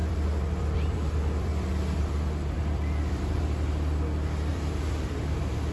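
Tour boat's engine running steadily under way with a low, even drone, over a hiss of water and wind.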